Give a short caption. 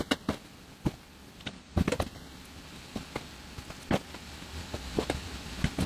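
Chef's knife cutting raw chicken breast into cubes on a plastic cutting board.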